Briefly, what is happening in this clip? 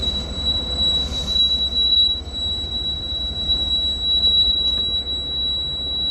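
City bus's low-air-pressure warning buzzer sounding one steady high-pitched tone over the diesel engine idling, while the compressor builds up brake air pressure.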